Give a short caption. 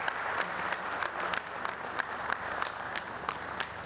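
An audience applauding steadily, a dense wash of many hands clapping, with sharp individual claps standing out close by.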